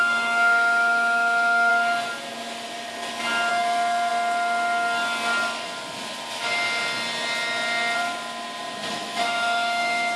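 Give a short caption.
A Brother TC-S2Dn-O CNC mill's spindle drives a three-flute carbide endmill through 6061 aluminium at high RPM. It makes a steady high-pitched cutting whine over the hiss of flood coolant spray.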